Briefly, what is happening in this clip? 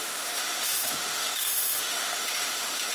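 Heat-shield bolts being tightened with a hand ratchet.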